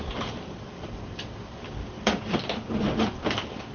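Light clicks and taps from a large cardboard toy box and its packaging being handled and opened, mostly in a cluster from about two seconds in.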